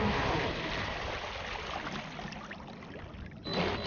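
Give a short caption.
Leopard 4082 2000kv brushless motor in an RC speedboat's Dominator hull, heard from on board: a loud, steady high whine at speed with water rushing under the hull.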